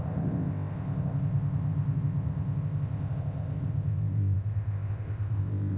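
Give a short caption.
Jet ski engine running under way with the hiss of spray and wind.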